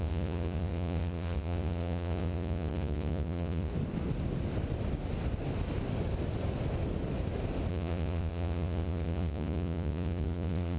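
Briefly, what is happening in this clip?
Airflow rushing over the microphone of a camera mounted on a hang glider in flight: steady, loud wind noise.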